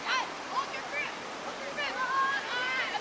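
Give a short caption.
Creek water rushing steadily over smooth rock chutes, with voices calling out in the background a few times.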